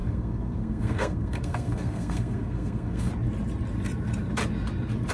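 A few faint rustles and taps of cardboard as a shoebox is lifted out of a shipping box, over a steady low hum.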